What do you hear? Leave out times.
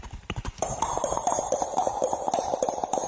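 A man imitating a horse's galloping hoofbeats with his mouth.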